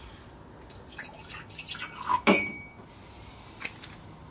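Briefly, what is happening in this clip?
Liquor poured from a bottle into glass tumblers, the liquid trickling and splashing.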